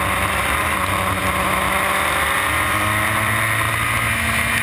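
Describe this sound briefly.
Formula BMW single-seater's four-cylinder engine running hard, heard from an onboard camera with steady wind and wet-track spray noise.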